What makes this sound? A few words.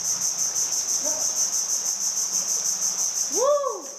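insects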